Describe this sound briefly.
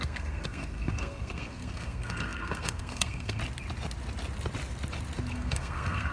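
Digging in dry, stony soil by hand: a hand tool jabs and scrapes into the hard earth, giving irregular knocks, gravelly scrapes and the rustle of loosened dirt being scooped out, with a couple of sharper clicks.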